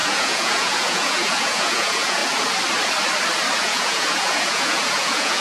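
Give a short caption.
Steady, even rushing noise without a break, with nothing standing out from it.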